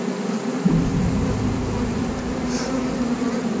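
A colony of honey bees buzzing steadily around an open hive and a lifted frame, a hum of several steady pitches. A low rumble joins it about a second in.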